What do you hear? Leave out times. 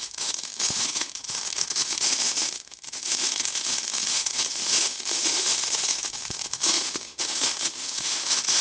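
Plastic packaging crinkling and tearing as a mailing envelope and a clear plastic bag are handled and pulled open.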